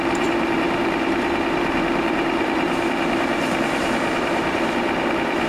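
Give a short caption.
Steady electrical and fan hum of bench test equipment, a drone made of several steady tones with one low tone strongest.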